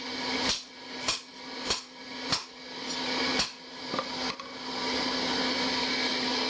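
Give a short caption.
Hand hammer striking a red-hot 52100 bearing-steel parang blade on a steel anvil.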